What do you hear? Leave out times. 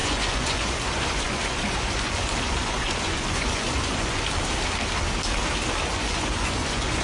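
Steady rain falling, with individual drops striking close by.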